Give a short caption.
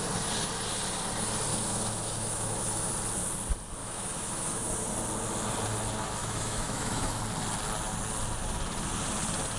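Sikorsky S-61 Nuri helicopter running on the ground, its turbine engines and main and tail rotors making a steady, even noise with a thin high turbine whine.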